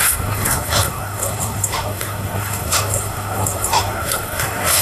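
Irregular light clicks of a computer keyboard and mouse during text editing, over a low steady hum.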